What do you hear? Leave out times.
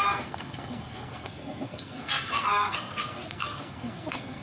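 Chickens clucking in short repeated calls.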